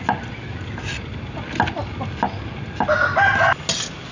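A steel cleaver chops lumps of brown sugar on a wooden cutting board in several sharp, separate knocks, one about every half-second to second and a half. Just after two and a half seconds in, a brief pitched call sounds over the chopping.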